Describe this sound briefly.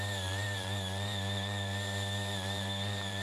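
CY80 walk-behind power tiller's small engine running steadily under load as its rotary tines churn through cloddy soil, its pitch wavering slightly as the load changes.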